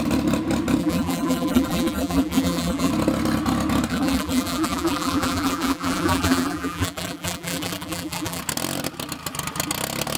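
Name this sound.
car engine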